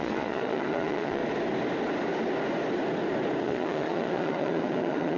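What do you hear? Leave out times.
New York City subway trains running through the station.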